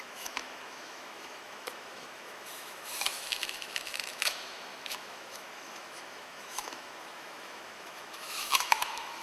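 A crisp Red Delicious apple being bitten and chewed: crunching and sharp clicks in two short clusters, about three seconds in and again about eight and a half seconds in. Scattered single clicks come between them, over a faint steady hiss.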